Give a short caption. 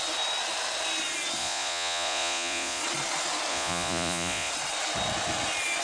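Cordless drill running continuously with a long bit boring into a pumpkin's rind and flesh: a steady motor whine over rough grinding.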